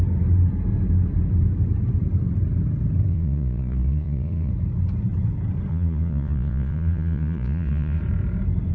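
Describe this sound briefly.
Steady low rumble of a taxi driving through traffic, heard from inside the car's cabin, with motor scooters all around.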